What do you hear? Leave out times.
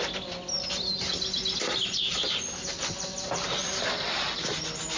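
Large, thick paper pages of an oversized art book being handled and turned, with soft rustles and sharp little taps.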